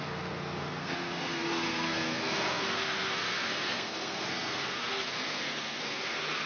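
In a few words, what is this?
wood chipper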